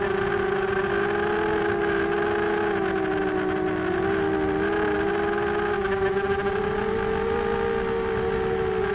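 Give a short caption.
Racing quadcopter's four EMAX MT2204 2300KV brushless motors spinning 5-inch propellers, heard from the action camera on board: a loud, steady whine whose pitch wavers up and down with the throttle as it flies, over a hiss of rushing air.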